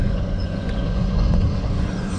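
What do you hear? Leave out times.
A motor running steadily over a low rumble.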